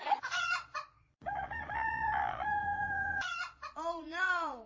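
Chickens clucking and a rooster crowing: short clucks, then one long held crow, then a call falling in pitch near the end.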